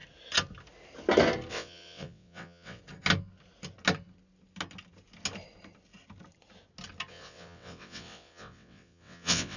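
Irregular clicks, taps and knocks of a screwdriver, wires and a replacement relay being handled and fitted into a well pump's control box, with a cluster of sharper clicks about nine and a half seconds in.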